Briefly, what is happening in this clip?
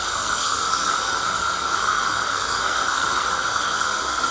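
Woodpecker ultrasonic dental scaler running against tartar-coated teeth: a steady hiss from its water spray with thin, steady high-pitched tones.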